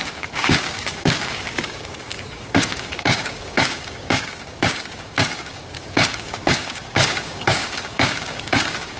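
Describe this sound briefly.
Sharp chops of a blade into bamboo stems.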